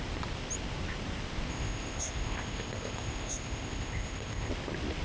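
Chickadee giving short, thin, high calls, four of them spaced a second or more apart, faint over a low wind rumble, with a few soft ticks.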